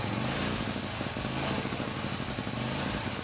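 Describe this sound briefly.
Vintage racing car's JAP engine running stationary, its revs rising and falling over and over as the throttle is blipped.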